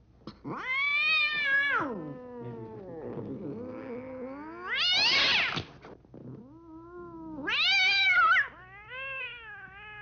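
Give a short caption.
Domestic cats meowing: a string of separate meows of differing pitch and length, some long, high and loud, others short and quicker in succession.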